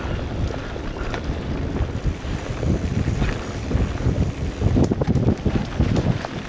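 Wind buffeting the microphone over a riding mountain bike's tyres rolling on a dry dirt singletrack, with irregular knocks and rattles as the bike jolts over bumps. The jolting grows louder about four and a half seconds in.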